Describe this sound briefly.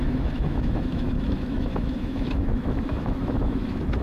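Wind rushing over a bicycle-mounted camera's microphone while riding, over a steady road rumble.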